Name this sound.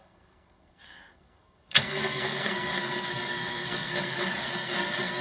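winch engine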